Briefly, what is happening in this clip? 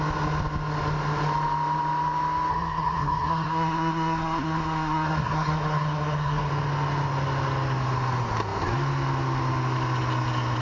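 1999 Yamaha YZF-R1 inline-four engine at race pace.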